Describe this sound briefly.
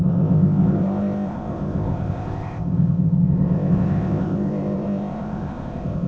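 2020 Dodge Scat Pack's 392 HEMI V8, straight-piped with Stainless Works headers, catless midpipes and no mufflers, heard loud from inside the cabin. It pulls through several upshifts, the pitch climbing and dropping back with each shift.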